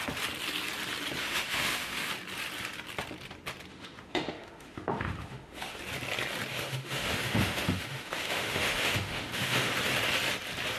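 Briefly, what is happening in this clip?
Clear plastic bag crinkling and rustling as it is pulled off a new electric kettle, with a few light handling knocks.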